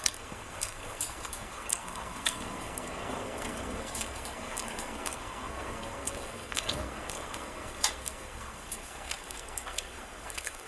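A person chewing paratha and vegetable curry close to the microphone, with many small wet mouth clicks scattered throughout, over a low steady hum.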